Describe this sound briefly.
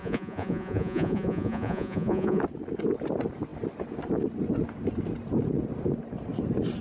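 Wind buffeting the microphone in uneven gusts, a low rumble with scattered faint clicks through it.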